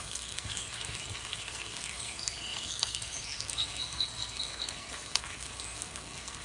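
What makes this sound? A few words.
sizzling meat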